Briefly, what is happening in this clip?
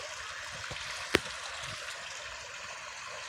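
Shallow stream running over stones.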